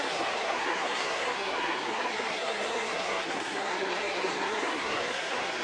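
New York City subway train running through an underground station alongside the platform: a loud, steady rumble of steel wheels on rail with faint wheel-squeal tones.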